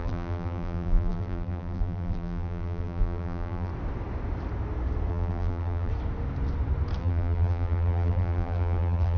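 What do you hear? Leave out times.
Roadside ambience picked up by a camera carried while walking.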